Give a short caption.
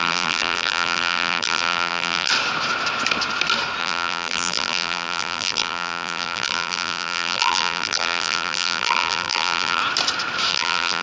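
Pickleball paddles hitting the hollow plastic ball in a fast rally.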